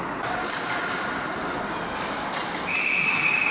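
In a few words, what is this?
whistle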